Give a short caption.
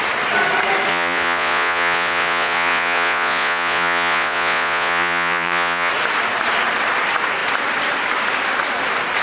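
Audience applauding steadily and continuously, with a few voices mixed into the clapping.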